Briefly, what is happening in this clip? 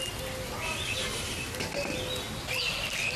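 Many birds chirping and calling together in a steady chorus.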